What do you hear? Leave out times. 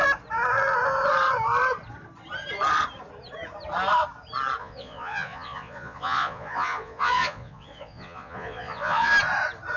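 Domestic white geese honking and calling, in loud bouts with quieter stretches between.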